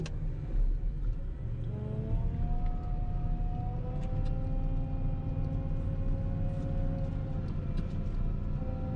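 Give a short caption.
Volvo L60H wheel loader's diesel engine working while plowing snow, its pitch rising and falling as it revs up and down under load, with a few sharp knocks and rattles.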